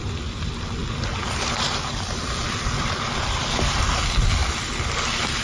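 Chicken macaroni sizzling in a hot nonstick frying pan, a steady hiss, with a spatula stirring and scraping through the pasta in the second half and a dull knock about four seconds in.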